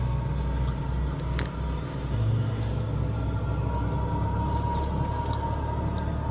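Steady low rumble of a car rolling slowly over tilled field ground, heard from inside its cabin, with a few light knocks and rattles.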